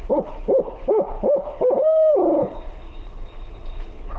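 Imitation barred owl hoot made by a hunter: five quick rising-and-falling hoots and then one longer drawn-out note about two seconds in. It is a locator call, meant to shock a turkey gobbler into gobbling.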